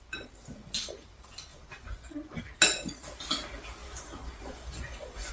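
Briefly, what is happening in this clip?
Chopsticks, spoons and a small fork tapping and scraping against bowls: irregular light clicks.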